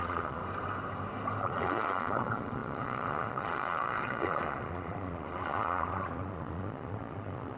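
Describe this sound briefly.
Recorded natural water sounds played through the speakers of stainless steel sound-installation columns.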